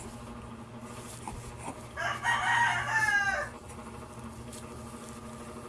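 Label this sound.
call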